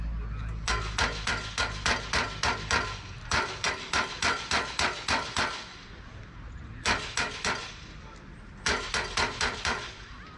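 Sharp rhythmic claps, about three or four a second, in four runs: two long runs of about eight claps each, then a short run of three and one of five.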